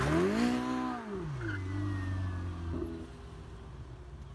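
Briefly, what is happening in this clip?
Ferrari 488's twin-turbo V8 idling, with a few light throttle blips.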